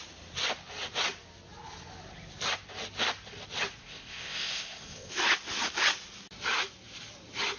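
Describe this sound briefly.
A bundle of dry plant stalks drawn and struck against a blade fixed upright in the ground.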